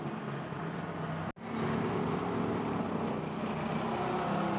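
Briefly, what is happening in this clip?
Steady street traffic noise, with the hum of passing vehicle engines.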